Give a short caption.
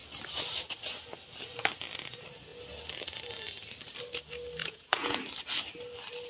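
Scissors snipping through a sheet of paper stickers, with the paper rustling and crinkling as it is turned: irregular small clicks and rustles throughout.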